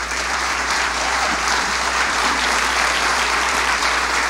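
Audience applauding steadily, swelling in right at the start.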